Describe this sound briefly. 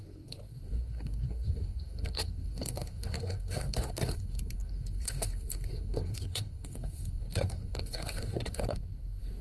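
Hands rummaging through a zippered purse.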